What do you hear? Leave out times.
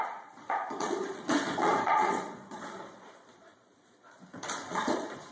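Rottweiler puppy scrambling about on a hardwood floor in play: irregular bursts of scuffling paws and claws.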